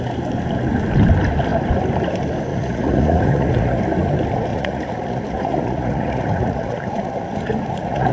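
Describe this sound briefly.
Muffled underwater noise through a waterproof camera housing: a steady wash of water and air bubbles from the diving helmets, with a few short clicks.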